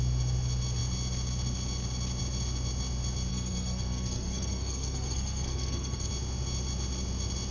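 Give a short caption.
Light aircraft's piston engine and propeller droning steadily, heard inside the cabin on approach.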